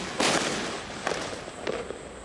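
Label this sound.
fireworks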